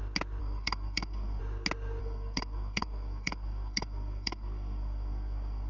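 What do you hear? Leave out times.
Computer mouse button clicking: about twenty sharp press-and-release clicks, a few on their own and most in two quick runs, over a steady low electrical hum.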